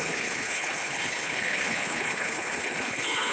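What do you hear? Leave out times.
Street traffic noise, with motorcycles and cars passing.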